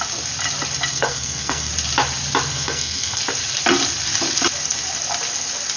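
Sliced onions sizzling in butter in a nonstick pan over high heat, with a steady hiss. A wooden spatula stirs them, tapping and scraping against the pan at irregular intervals.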